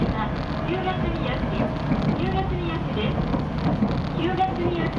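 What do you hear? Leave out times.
Steady rumble of a local passenger train running, heard inside the carriage.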